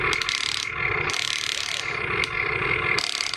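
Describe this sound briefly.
Electric motors of an RC model excavator whining steadily as its arm and bucket move, with a few short spells of scraping and gear clicking as the bucket digs into loose dirt.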